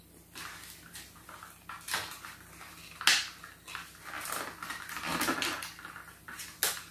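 Toy packaging being handled and opened to free a small figure: irregular rustling and crinkling with sharper crackles, loudest about a third of the way in and near the end.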